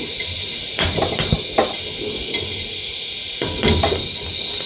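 Scratch-start TIG arc run off two car batteries being struck: a handful of sharp clicks as the tungsten touches the steel, three about a second in and two a little before four seconds, over a steady hiss of shielding gas flowing from the torch.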